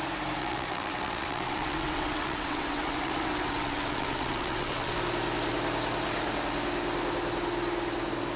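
Oshkosh M1070 8x8 heavy-haul truck's diesel engine idling steadily, heard close up.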